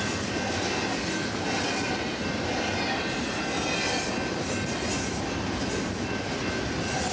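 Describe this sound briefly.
Double-stack intermodal well cars of a freight train rolling past close by: a loud, steady rumble of steel wheels on rail, with intermittent high wheel squeals.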